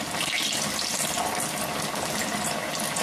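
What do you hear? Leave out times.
Breadcrumb-coated vegetable patties shallow-frying in hot oil in a pan.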